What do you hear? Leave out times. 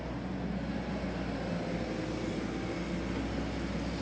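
Caterpillar 313F hydraulic excavator's diesel engine running steadily while the machine works its bucket through dirt. A few knocks from the bucket and arm come through.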